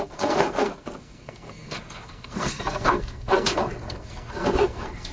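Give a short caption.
Construction debris, wood boards and shingles, scraping and knocking together as a long thin metal rod is dragged out from under the pile in a roll-off dumpster, in a run of irregular scrapes and clatters.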